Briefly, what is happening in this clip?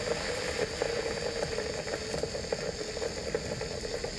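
Portable battery-powered mini bottle blender running, its small motor humming steadily as the blades churn milk and mango pieces.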